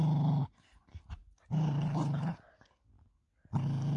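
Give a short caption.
A dog growling while it mouths and gnaws a person's hand.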